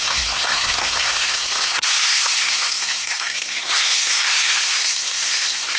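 A whole flour-coated tilapia sizzling as it shallow-fries in hot vegetable oil. The sizzle is steady and gets suddenly louder about two seconds in and again about four seconds in.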